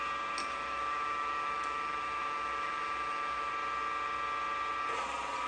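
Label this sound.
lathe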